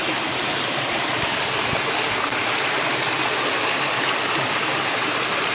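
Shallow rocky mountain stream flowing steadily, water running over stones and a small cascade, with a single faint tap about two and a half seconds in.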